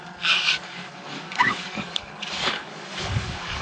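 Water splashing and sloshing in short bursts as a metal bank stick is worked into the lakebed beside an inflatable boat, with a brief squeak about one and a half seconds in and low knocks and rumbles near the end.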